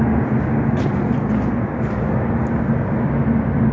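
Steady low hum and rumble of city background noise on a downtown street at night, with a faint click about a second in.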